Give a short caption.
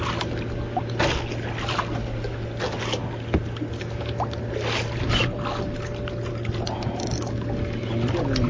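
A fishing boat's engine running with a steady low hum, with water sloshing against the hull and scattered knocks and clicks on board.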